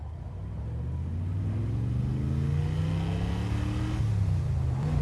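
Drift car's engine running, its pitch climbing slowly as the revs build, dipping briefly about four seconds in, then holding steady.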